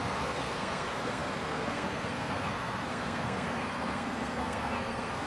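Steady rush of river water, with wind noise on the microphone.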